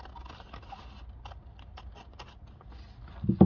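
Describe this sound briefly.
Scissors cutting through a thin paper coffee filter: faint crisp snipping and paper handling.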